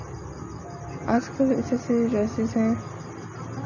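A steady, high-pitched, rapidly pulsing trill runs throughout. About a second in, a person's voice speaks briefly for under two seconds, louder than the trill.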